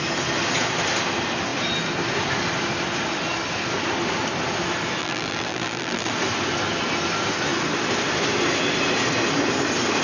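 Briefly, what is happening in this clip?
Norfolk Southern double-stack intermodal train's container well cars rolling past at speed: a steady rumble and clatter of steel wheels on rail.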